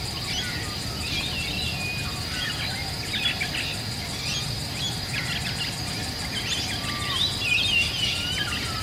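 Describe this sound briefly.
Outdoor bush ambience.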